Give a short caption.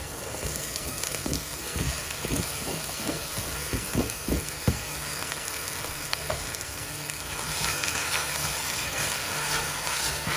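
Diced onion sizzling in hot oil in a stainless steel frying pan, stirred with a spatula.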